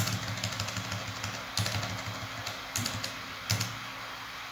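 Computer keyboard keys pressed in several short runs of faint clicks while deleting characters of code.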